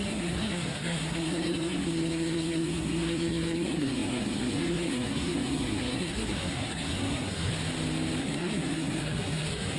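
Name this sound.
motorcycle engine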